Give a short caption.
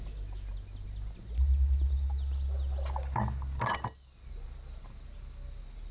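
Cookware clinking.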